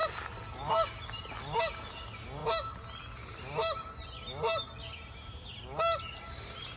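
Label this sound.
goose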